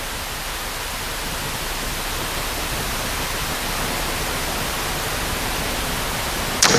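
Steady hiss of room noise, broken near the end by a single sharp strike that rings briefly.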